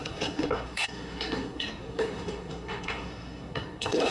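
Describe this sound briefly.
Glass mason jars and plastic breast-pump parts handled on a kitchen counter: a string of sharp clinks and knocks.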